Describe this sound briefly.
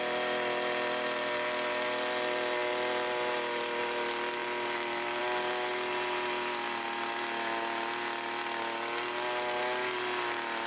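Honda handheld earth auger's 52 cc two-stroke engine running steadily under throttle as the spiral bit bores into soil, its pitch wavering slightly with the load.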